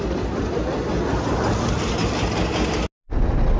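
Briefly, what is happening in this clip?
Steady mechanical running noise with a fluctuating rattle.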